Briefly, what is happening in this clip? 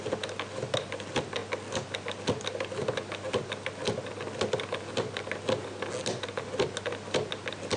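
Number wheels of an ABUS Tresor Chain Catena Combo 1385 four-wheel combination bike lock clicking as a thumb turns them notch by notch, feeling for the gates. The clicks are faint, quick and irregular.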